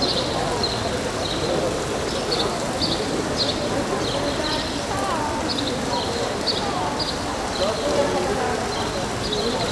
Mannheim, Deutschland - Statue de Wolfgang Heribert von Dalberg
Stadt, Menschen, Restaurants, Vögel, Wasser, Flugzeug, Urban